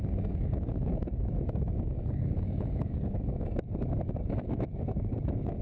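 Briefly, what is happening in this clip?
Indian V-twin cruiser motorcycle running at steady road speed, its engine note under heavy wind rumble on the handlebar-mounted camera's microphone.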